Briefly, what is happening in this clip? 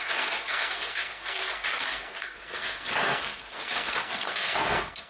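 Paper wrapping rustling and crinkling.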